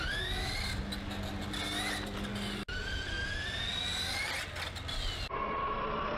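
Radio-controlled car's motor whining up in pitch again and again as it accelerates across concrete. Its run is broken abruptly about two and a half seconds in.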